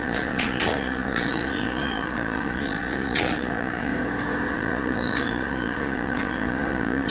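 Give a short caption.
Light scattered taps and clicks of hands dropping grated vegetables onto batter in a metal baking tray and reaching into a steel bowl, over a faint steady hum.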